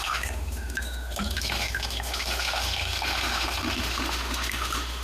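Water sloshing and splashing in a large glass measuring jug as a small glass cup is dipped in and water is scooped and poured back, with a few glass clinks near the start.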